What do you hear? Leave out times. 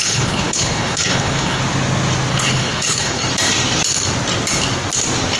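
Bench vise being tightened by hand.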